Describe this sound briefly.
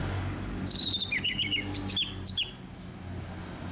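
Orange-headed thrush singing.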